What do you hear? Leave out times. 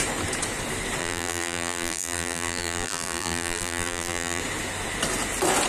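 Wire harnesses with plastic plug connectors being handled, giving about five scattered sharp clicks and taps.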